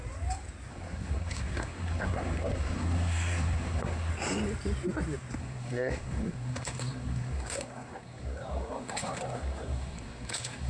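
Coconut-palm leaf rustling and crackling between the fingers as it is rolled into a straw cigarette, with scattered sharp crackles over a low rumble.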